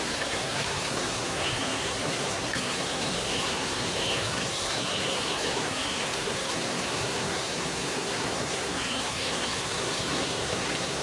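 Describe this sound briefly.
A steady rushing noise, like running water, with faint short high chirps scattered through it.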